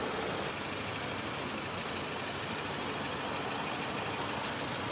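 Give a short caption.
Steady engine noise from a slow-moving motorcade of police motorcycles and military vehicles.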